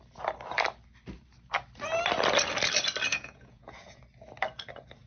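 Wooden toy tool pieces (pegs, nuts, bolts and planks) clattering against each other and the wooden box as they are tipped out onto carpet, a dense rattle about one and a half seconds in lasting a second or so, with a few separate wooden knocks before and after.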